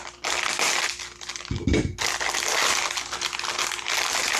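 Foil blind bag of a Funko mystery mini crinkling and crumpling in irregular bursts as it is worked open by hand, with a dull knock about one and a half seconds in.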